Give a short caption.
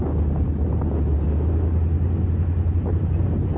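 Raptor driving a dirt trail: a steady low rumble of engine and tyres, with wind buffeting the microphone.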